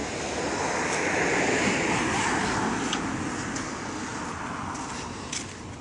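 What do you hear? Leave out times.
A vehicle passing by.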